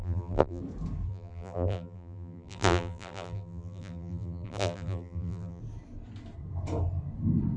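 Toilet cubicle door of an ICE 1 train, its handle and latch being worked, giving a few sharp clicks and knocks, the loudest about two and a half seconds in, over the low steady rumble of the train running.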